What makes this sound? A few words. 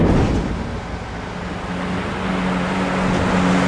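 truck engine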